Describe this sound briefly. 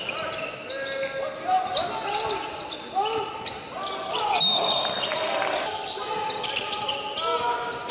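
Basketball game sound on an indoor court: the ball bouncing on the hardwood floor, with voices going on throughout.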